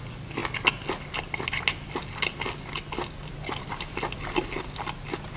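A person chewing a crispy breaded fried shrimp, with many small, irregular crunches. A steady low hum runs underneath.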